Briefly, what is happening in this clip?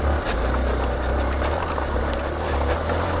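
Motorcycle engine running steadily on an off-road trail, with a heavy low rumble.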